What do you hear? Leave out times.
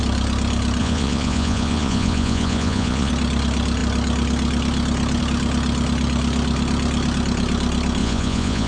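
RLU-1 Breezy homebuilt airplane's piston engine and propeller idling steadily at a constant speed, heard close up.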